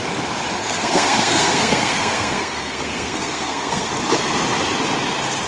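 Small waves washing steadily onto a sandy, rocky shore, with a couple of short clicks, the sharpest about half a second in.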